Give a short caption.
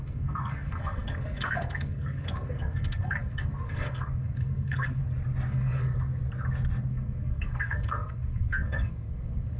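Small choppy waves slapping and lapping irregularly against a canoe hull, over a steady low rumble of wind buffeting the microphone.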